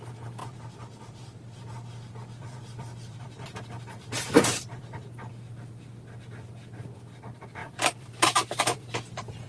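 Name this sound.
charcoal pencil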